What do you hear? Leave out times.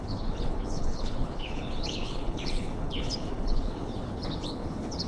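Many birds chirping and calling together, a dense run of short high chirps that swells and fades, over a steady hiss of outdoor background noise.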